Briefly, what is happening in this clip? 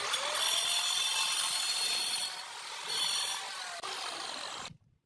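Angle grinder cutting through a wall tile: a steady motor whine with the gritty hiss of the disc in the tile.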